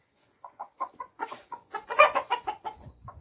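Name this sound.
chicken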